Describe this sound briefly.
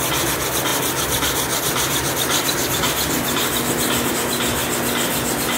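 A hand rubbing rapidly left and right over a shirt on a person's shoulder and upper back: a steady, even rubbing of palm on fabric.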